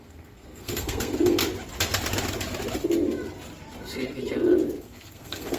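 Royal Teddy pigeon cooing: a low, repeated coo about every second and a half, four times. Light clicks come between the calls.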